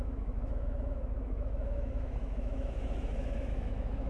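Harley-Davidson Fat Bob's Milwaukee-Eight 107 V-twin idling steadily at a stop, a low rumble, with road traffic passing in front.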